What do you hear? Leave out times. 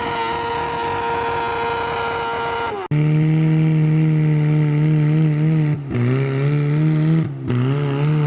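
Garden tractor engine running flat out while pulling a weight sled.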